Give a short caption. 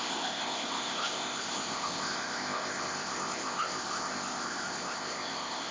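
Hair dryer blowing steadily, drying a wet guinea pig's coat.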